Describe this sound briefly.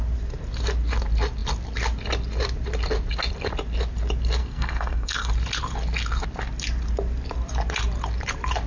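Close-miked eating: wet chewing and biting with many sharp mouth clicks and occasional crunches, over a steady low hum.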